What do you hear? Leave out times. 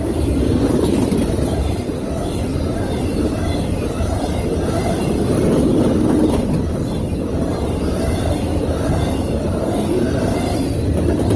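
Intermodal freight train's double-stack well cars and trailer cars rolling past close by.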